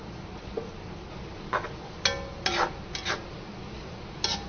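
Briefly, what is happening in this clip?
Metal spatula scraping and clinking against a wok while tossing pansit noodles and vegetables.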